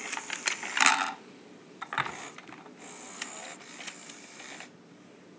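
Motorised talking Thomas the Tank Engine toy's small electric motor and plastic gears clicking and whirring, with a few sharper knocks mixed in. It goes quiet about four and a half seconds in.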